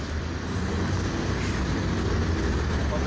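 City street traffic: a steady low engine rumble from passing road vehicles, growing louder over the few seconds.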